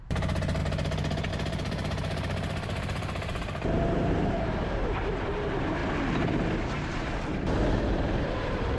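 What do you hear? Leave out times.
Go-kart engine running.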